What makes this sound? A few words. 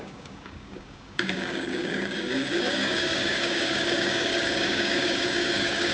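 impact driver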